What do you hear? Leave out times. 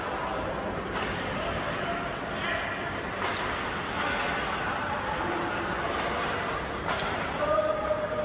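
Ice hockey play on a rink: many sharp cracks and thuds of sticks and the puck striking the ice and boards.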